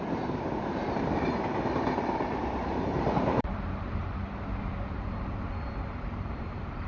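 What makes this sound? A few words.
diesel locomotive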